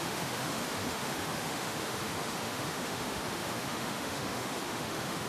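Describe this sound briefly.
Rushing water of the South Fork Skokomish River.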